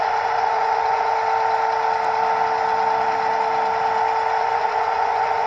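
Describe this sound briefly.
Model SU46 diesel locomotive's sound decoder playing its diesel engine running sound through the model's small loudspeaker: a steady hum with a held tone, unchanging throughout.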